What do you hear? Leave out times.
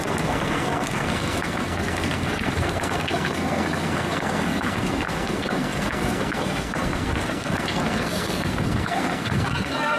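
Footfalls of a large pack of marathon runners in running shoes on asphalt: a dense, continuous patter of many feet.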